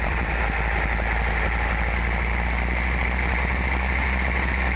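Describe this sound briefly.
A go-kart's engine running under racing load, heard from a camera mounted on the kart: a loud, steady drone with only small changes in pitch.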